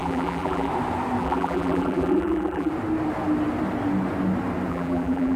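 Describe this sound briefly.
Montreal Metro Azur rubber-tyred train heard from inside the car while running between stations: a steady, loud rumble and hum from the tyres and traction motors.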